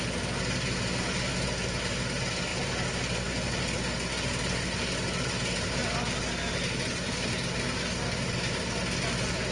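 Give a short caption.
Engine of a 1991 Sampo-Rosenlew 130 combine harvester running steadily, an even low drone that holds constant throughout, as the driverless combine moves slowly over the grass.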